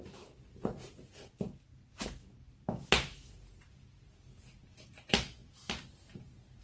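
Black leather lace-up shoes being handled and put on: about seven short knocks and taps of the shoes against the floor, the loudest about two and a half seconds in and again about five seconds in, with soft rustling of laces and clothing between them.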